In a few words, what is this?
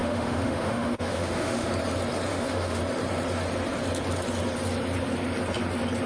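lathe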